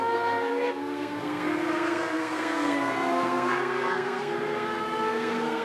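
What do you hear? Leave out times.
Several racing motorcycles running hard around a track, their engine notes rising and falling as they accelerate and change gear.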